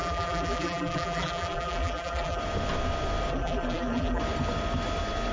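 Steady background hum with faint high whining tones, and a single sharp click about one and a half seconds in.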